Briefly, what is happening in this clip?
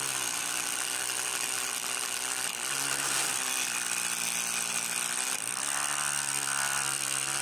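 Small electric motor of a miniature saw disc running continuously with a high whine.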